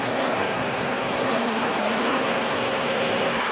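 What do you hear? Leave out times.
Heavy diesel trucks passing on a wet road, engines running under load with steady low drones, over a constant hiss of tyres on wet tarmac.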